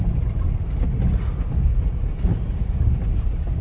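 Steady low road rumble and rattling inside the cab of a 4x4 motorhome being towed, engine off, over a wet dirt road, with rain on the windscreen.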